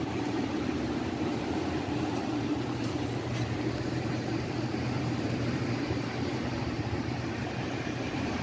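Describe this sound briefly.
Pierce Enforcer fire engine's diesel engine idling, a steady low hum that does not change.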